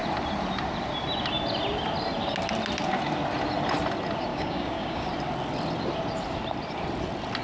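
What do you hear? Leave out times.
Steady wind and tyre noise on a GoPro riding on a moving bicycle.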